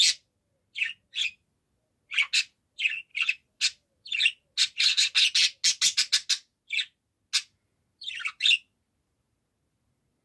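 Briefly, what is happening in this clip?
Budgerigar chirping.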